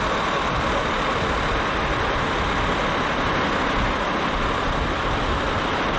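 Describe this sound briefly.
City street traffic heard from a moving car: a steady rumble of tyres and engines.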